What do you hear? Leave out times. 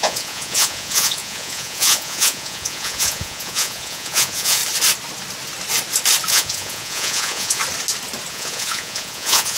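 Kitchen knife slicing mustard greens held in the hand, the blade cutting through the crisp leaves against the thumb.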